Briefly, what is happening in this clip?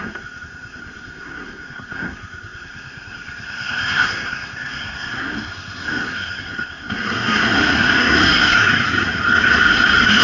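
ATV (quad bike) engine revving up in four surges and easing off between them while riding, with two sharp knocks in the quieter middle stretch.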